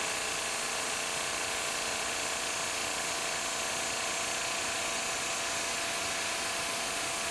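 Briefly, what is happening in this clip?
Air compressor running steadily.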